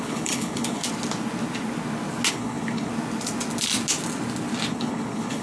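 Crab leg shells being cracked and snapped open by hand: scattered sharp cracks, the loudest a quick pair about three and a half seconds in, over a low steady hum.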